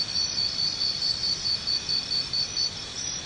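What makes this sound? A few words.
cricket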